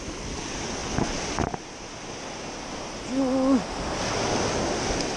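Surf washing up the beach, with wind buffeting the microphone. Two sharp knocks come about a second in, and a short hum about three seconds in.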